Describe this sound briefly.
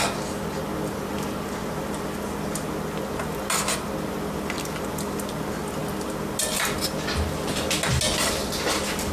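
Metal kitchen tongs clinking and knocking against a cast-iron Dutch oven as chicken pieces are lifted out of the broth: scattered sharp clicks.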